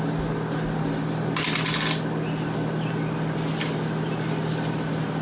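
A brief, quick clatter of small hard clicks lasting about half a second, one and a half seconds in, over a steady low hum.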